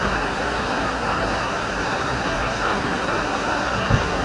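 Steady rushing noise of water pouring out of the dam's outlet into the tailwater, with a couple of short low bumps near the end.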